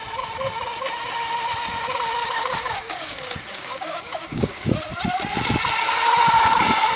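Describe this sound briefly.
Small RC mono racing boat's Tenshock brushless electric motor whining at speed, with the hiss of its spray.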